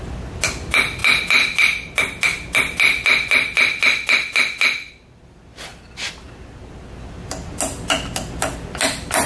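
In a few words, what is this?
hammer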